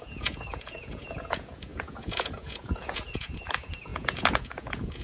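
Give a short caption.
The last of the hummingbird nectar dripping and trickling from a squeezed, nearly empty plastic bag into a glass feeder jar, with scattered small drips and bag-handling clicks. The bag is running out.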